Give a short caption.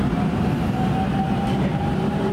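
Inside a Siemens Inspiro metro train pulling away from a station.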